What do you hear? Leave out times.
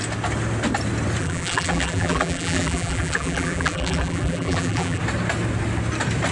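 Park toy train running steadily: a constant low engine hum with scattered clicking and clattering from the wheels and carriages.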